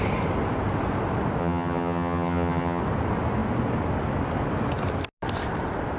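Steady road traffic noise, a dense continuous rumble of passing cars. The sound cuts out for a split second about five seconds in.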